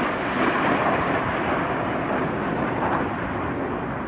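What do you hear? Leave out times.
Jet engine noise from a formation of fighter jets flying past: a loud, steady rushing sound with no distinct tones.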